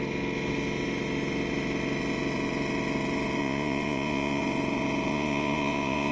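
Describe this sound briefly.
Boat engine running at a steady speed, a constant drone with several held tones and no change in pace.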